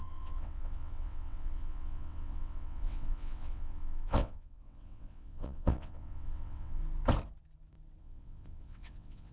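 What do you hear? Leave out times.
Inside a 1984 Chevrolet Monte Carlo as the driver gets in: a door thuds, several sharp knocks, and keys jangle.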